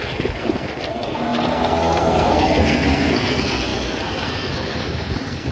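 A car passing close by on a wet road, its tyre hiss swelling to a peak two to three seconds in and then fading away.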